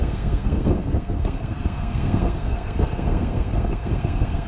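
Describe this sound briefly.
Wind rushing over an action camera's microphone on a road bike moving at about 35–40 km/h, mixed with tyre and road noise.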